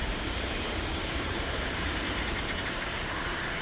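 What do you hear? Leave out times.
Airbus A321neo's jet engines on departure: a steady roar that slowly fades.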